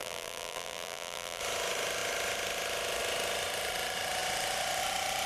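Pneumatic air nibbler cutting 18-gauge sheet steel: a loud, steady, rapid chattering buzz that holds one pitch throughout.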